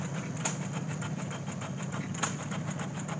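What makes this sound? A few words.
gas engine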